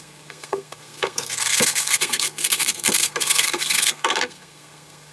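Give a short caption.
Stiff nylon brush scrubbing plastic Dyson V10 parts in a basin of soapy water, in bouts of scratchy scrubbing with small splashes and plastic clicks, broken by short pauses.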